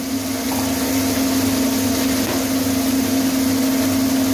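A steady machine-like hum with an even hiss over it, running unchanged; a faint click about two seconds in.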